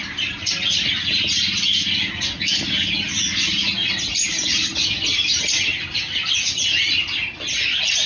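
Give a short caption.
A flock of aviary lovebirds, Fischer's lovebirds among them, chirping continuously: a dense chatter of many short, high calls overlapping without a break.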